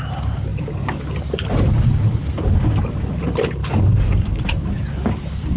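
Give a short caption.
A fluke being handled on a fibreglass boat deck while it is unhooked: scattered short knocks, taps and rustles of the towel and fish.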